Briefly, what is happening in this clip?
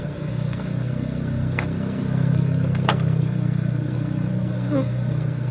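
Many Asian honey bees (Apis cerana) buzzing around a wooden box hive that has been opened for honey harvesting: a steady low hum of many wingbeats that swells a little now and then, with a few faint sharp taps.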